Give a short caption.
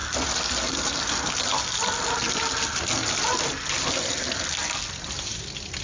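Garden hose spraying a stream of water onto the truck's bare sheet metal and chrome bumper, splashing.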